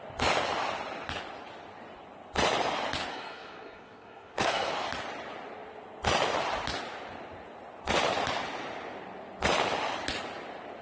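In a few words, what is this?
firework cake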